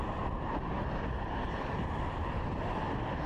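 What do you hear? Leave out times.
Wind rushing over a chest-mounted action camera's microphone while riding a bicycle along a road.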